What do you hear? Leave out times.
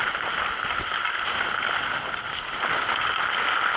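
Skis hissing and scraping over groomed snow on a fast downhill run, the sound swelling and easing in waves.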